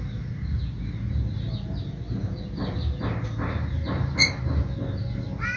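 Birds chirping faintly in the background, with one sharp click about four seconds in and a harsh call with several stacked tones near the end.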